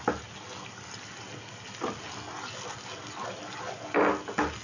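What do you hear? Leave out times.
Spatula stirring and scraping thick dry red chilli paste into fried garlic and ginger in a frying pan.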